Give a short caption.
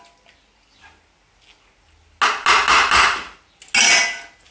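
Two metal forks scraping and clinking against a metal baking tray as they spread a chunky cod and pepper filling, in several short clusters of scrapes and clinks with quiet gaps between.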